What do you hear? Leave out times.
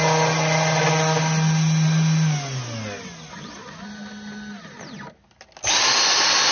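A 3018 CNC router's spindle motor running steadily while milling out a copper-clad circuit board.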